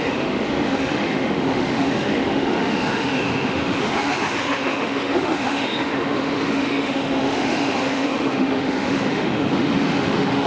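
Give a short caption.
Double-stack intermodal container cars rolling past close by: a steady rush of steel wheels on rail with repeated clickety-clack over the rail joints and a faint high wheel squeal at times.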